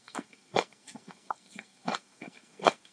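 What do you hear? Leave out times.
Close-miked eating of instant miso ramen noodles with kimchi.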